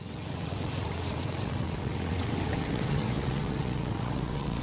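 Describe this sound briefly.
Motorcycle riding through floodwater on a road: a steady engine hum under the rush of water spraying up from the front wheel and wind noise.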